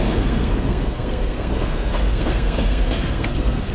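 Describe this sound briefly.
Freight train cars rolling past at speed, empty centerbeam flatcars among them: a steady rumble of steel wheels on rail.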